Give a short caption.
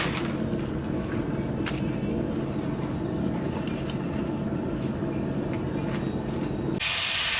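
A steady low hum while the cleaver blade heats in a charcoal forge.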